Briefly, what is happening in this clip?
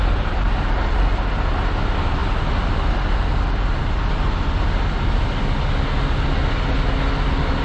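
Diesel semi-truck engine idling.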